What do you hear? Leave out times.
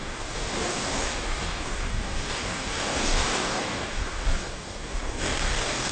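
Sea waves washing onto a beach.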